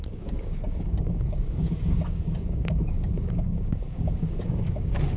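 Steady low rumble of a vehicle on the move, with a few short sharp clicks or knocks, the sharpest about three and four seconds in.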